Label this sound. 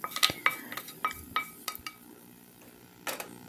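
spoon and pan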